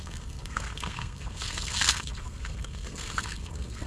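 Shallow water splashing and sloshing in irregular bursts as someone wades through it, over a steady low rumble.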